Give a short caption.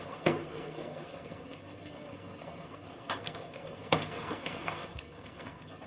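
A steel pot of chicken simmering with a steady hiss, under several sharp metal clinks and knocks as a metal pot gripper and a ladle strike the pot.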